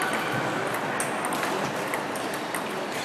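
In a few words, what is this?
table tennis ball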